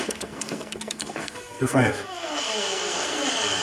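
Handheld camera gimbal making mechanical noise because its battery is dead: a run of clicks and rattles, then a falling whine about two seconds in that settles into a steady high-pitched whine.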